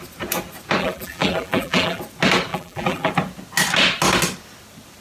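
Hand-turned smooth-edge side-cutting can opener being cranked around a small can, giving an irregular run of sharp clicks, about three a second, that stops about three-quarters of the way through.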